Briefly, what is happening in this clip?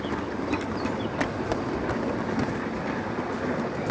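Gauge 1 live-steam model train running on garden track: a steady rushing hiss with sharp, irregular clicks scattered through it.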